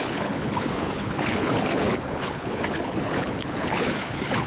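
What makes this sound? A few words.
wind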